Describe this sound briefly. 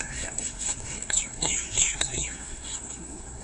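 A few faint clicks.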